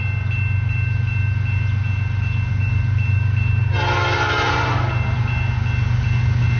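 Diesel freight locomotive's air horn sounding a short tap of about a second, three and a half seconds in, then starting another blast near the end, over a steady low rumble.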